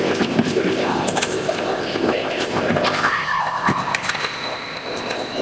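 Sabre fencing bout: sharp clicks and knocks of blades and footwork on the piste, heard over voices echoing in a large hall, with a raised voice in the middle.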